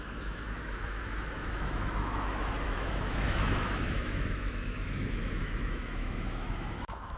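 Traffic on a nearby road, a passing car's noise swelling to a peak about three seconds in and fading, over a steady low rumble.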